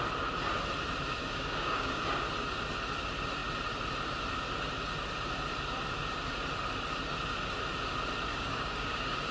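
Steady cabin noise inside a city bus: the diesel engine running under an even hiss from the air-conditioning blower.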